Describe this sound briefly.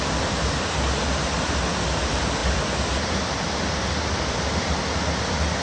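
Steady outdoor rushing noise with no distinct events. It changes abruptly in level several times and carries a low rumble through its later part.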